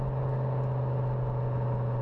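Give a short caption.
Ford Focus ST mk2 exhaust, heard at the tailpipe, from its turbocharged 2.5-litre five-cylinder.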